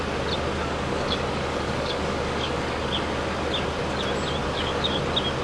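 A small bird chirping outdoors: short, high, slightly falling notes, one or two a second at first, then quicker near the end, over a steady hiss with a faint low hum.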